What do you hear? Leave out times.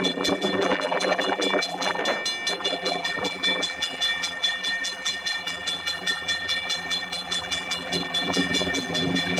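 An approaching CN stack train.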